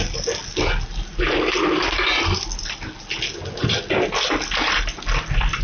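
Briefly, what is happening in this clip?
Bean-and-potato burger patty shallow-frying in hot oil on a flat griddle: the oil sizzles and crackles unevenly, with sharp pops scattered through.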